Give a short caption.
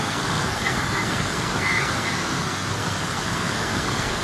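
Steady rushing of a tall waterfall pouring down a rock face, with a few faint high chirps now and then.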